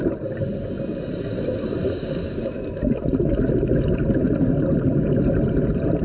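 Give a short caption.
A scuba diver breathing through a regulator underwater.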